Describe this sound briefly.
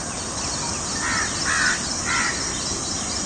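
Wild birds calling: short calls in scattered bouts of one to three.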